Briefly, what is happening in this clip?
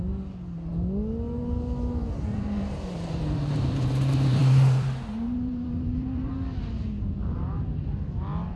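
Off-road race UTV engines running at high revs as they pass close by, the pitch sweeping up and down with throttle and gear changes.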